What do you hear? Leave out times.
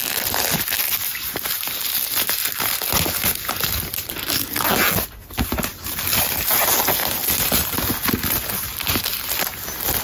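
Plastic shrink-wrap on a Blu-ray box being slit with scissors, a few scattered snips and scrapes.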